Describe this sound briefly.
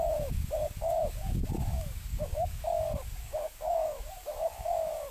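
Spotted doves cooing.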